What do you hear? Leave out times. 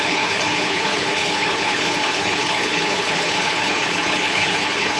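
Metal lathe running under power on a thread-cutting pass, its geared drive and leadscrew giving a steady whine.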